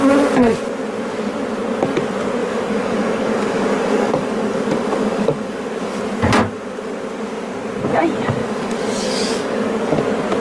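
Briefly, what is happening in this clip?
Honey bees buzzing steadily around an open hive. Scattered sharp wooden clicks and knocks come from frames being pried loose and shifted with a hive tool.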